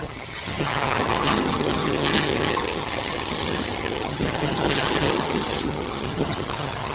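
Sea waves washing against rocks, with wind gusting across the microphone in uneven low buffets.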